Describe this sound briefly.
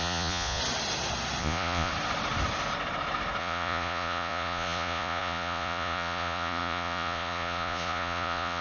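Heavy Scania diesel trucks running steadily, with a few brief sharp noises.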